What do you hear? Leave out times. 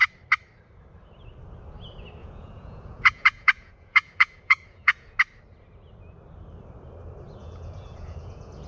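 Turkey yelps from a hunter's turkey call: loud runs of sharp, evenly spaced notes, mostly five to eight at a time.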